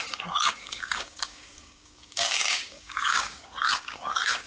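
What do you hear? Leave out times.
Biting into and chewing a whole raw broccoli head: crisp, wet crunches in irregular clusters.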